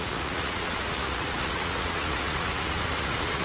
Kiauliupys, Lithuania, wind
Strong wind at sand quarry. Google maps are slightly outdated, so it not show today's sand quarry territory...Because od really strong wind I was forced to hide my micro Ushi mics under the rooths of fallen tree.
Utenos apskritis, Lietuva, September 2021